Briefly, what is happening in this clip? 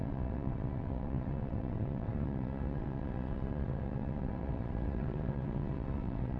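Engines of the car ferry Kuniga running alongside the quay.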